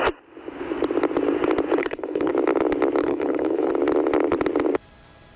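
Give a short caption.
Two-way radio channel.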